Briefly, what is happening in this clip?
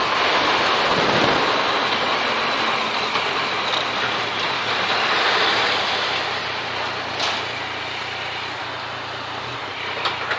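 Wind noise rushing over the microphone of a riding motorcycle, with the Yamaha MT-09 Tracer's three-cylinder engine running underneath.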